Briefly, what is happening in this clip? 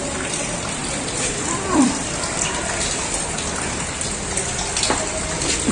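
Steady rain falling on a flat concrete rooftop, with scattered individual drops ticking and splashing in the puddles.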